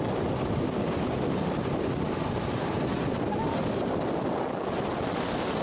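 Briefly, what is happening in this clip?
Motorboat under way at speed: a steady, unbroken drone of the engine mixed with water rushing past the hull.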